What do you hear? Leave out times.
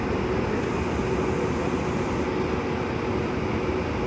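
Eletra battery-electric city buses moving off in convoy.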